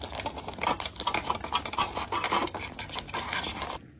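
Kittens eating from aluminium foil trays: a dense run of small clicks, scratches and rattles from licking, chewing and the foil trays. It cuts off suddenly about three and a half seconds in.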